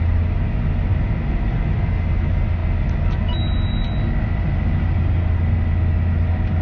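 Claas Axion 930 tractor's six-cylinder diesel engine running steadily, heard inside the cab: a constant low drone with a thin, steady high whine above it.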